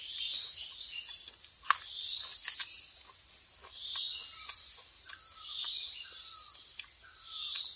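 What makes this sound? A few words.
insect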